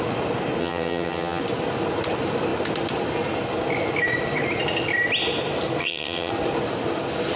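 A bird chirping: a short run of high chirps about three and a half to five and a half seconds in, the last two sweeping sharply upward. A few faint clicks come earlier, over a steady low hum.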